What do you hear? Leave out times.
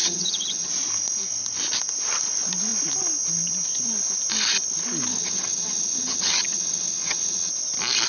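Steady, loud high-pitched insect drone.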